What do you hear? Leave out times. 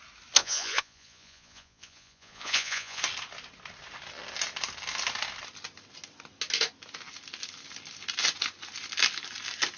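Plastic bubble mailer and bubble wrap crinkling and rustling as the package is handled and the wrapping pulled out, with a few short rips.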